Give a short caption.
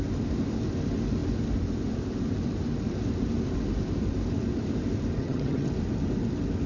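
Steady road and engine noise inside a car driving on a wet highway in heavy rain, the low drone of the tyres on the soaked road and the rain on the car running on unchanged.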